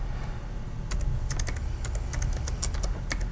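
Computer keyboard typing, faint: a few scattered key clicks, then a quicker run of keystrokes from about a second in, over a low steady hum.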